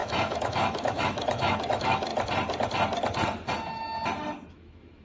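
Semi-automatic membrane switch pin crimping machine (WL-MS02) running through a crimp cycle: a rapid run of mechanical clacks, about four or five a second, as pins are crimped onto the flexible circuit tail. About 3.5 s in it changes to a steady whine for about a second, then stops suddenly.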